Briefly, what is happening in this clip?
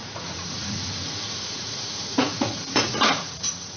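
Milk poured into ghee-roasted amaranth flour in a hot nonstick frying pan sizzles.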